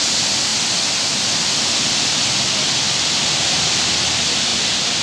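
Floodwater pouring over the gate bays of a river barrage and churning in the channels below: a loud, steady rush of water.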